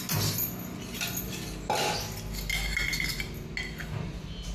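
Stainless-steel kitchen container and lid being handled, clinking and knocking. A sharp metallic clank about two seconds in is the loudest, followed by a few lighter clinks with a brief ring.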